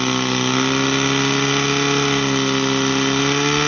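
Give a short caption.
Portable fire pump engine idling.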